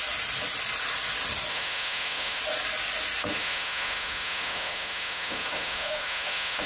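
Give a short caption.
Chicken pieces sizzling in curry in a nonstick pot, browning in the curry with no liquid yet added, while a wooden spoon stirs them. The stirring brings a few sharp knocks of the spoon against the pot.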